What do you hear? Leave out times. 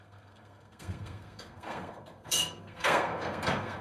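Corrugated sheet-metal gate being shut by hand.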